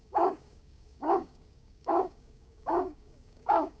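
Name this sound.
dog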